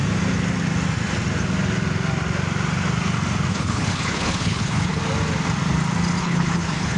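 Small motor scooter engines idling close by, a steady low drone.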